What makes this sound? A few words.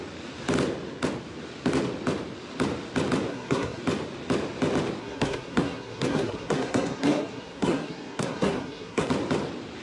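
fireworks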